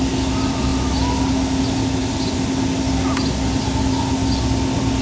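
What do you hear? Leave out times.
Fire truck's engine and pump running steadily to drive a water stream, a constant drone with a steady hum.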